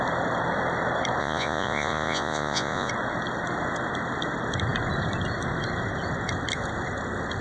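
Steady hiss of rain, with scattered sharp ticks of raindrops striking the dog-mounted camera.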